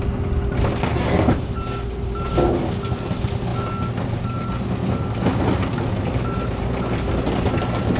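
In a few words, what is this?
wheel loader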